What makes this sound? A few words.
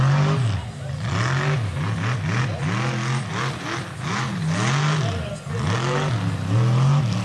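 truck engine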